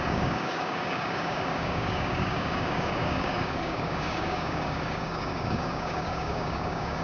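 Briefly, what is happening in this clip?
Diesel engine of a loaded Tata 2518 tipper truck running as it drives slowly over a dirt track.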